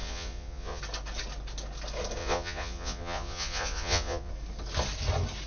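Scattered light clicks, taps and rustles of small paper-crafting supplies being moved around on a work table while someone rummages for a packet of rhinestones.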